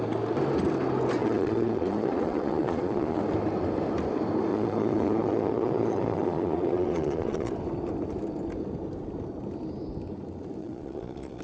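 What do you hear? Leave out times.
A bird repeats a descending two-note cooing call a few times.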